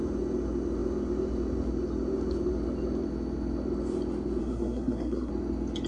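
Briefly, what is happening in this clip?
Steady low hum of room noise, unchanging throughout.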